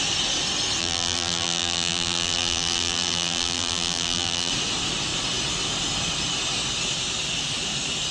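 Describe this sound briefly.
Train noise.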